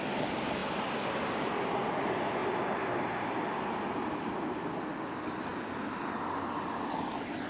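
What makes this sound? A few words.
vehicle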